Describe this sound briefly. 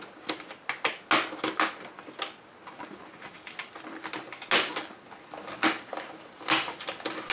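Lenovo T500 laptop's plastic display bezel being pried off its snap clips: a string of sharp plastic clicks and snaps.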